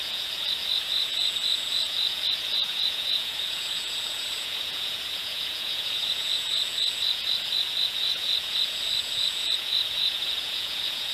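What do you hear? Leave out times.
Insects singing.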